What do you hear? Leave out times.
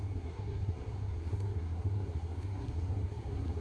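GE diesel-electric locomotive GEA 4538 passing slowly with a train of coaches.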